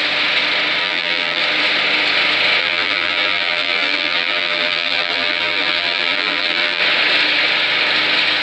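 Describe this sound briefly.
Riding lawn mower running steadily under load, its engine hum mixed with the dense hiss of the mower deck mulching dry fallen leaves.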